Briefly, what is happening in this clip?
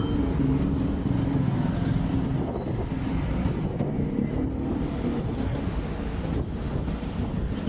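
Road traffic heard from a bicycle riding beside it: cars and motorbikes running close alongside, a steady engine and tyre rumble with engine tones rising and falling as vehicles pass.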